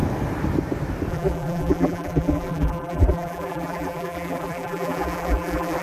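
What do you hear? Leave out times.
Road and traffic noise heard from inside a moving car.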